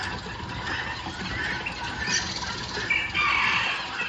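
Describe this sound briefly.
Birds calling and squawking over and over.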